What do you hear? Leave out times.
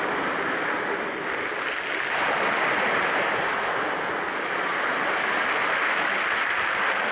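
Small waves breaking on a pebble beach and washing up and back over the stones.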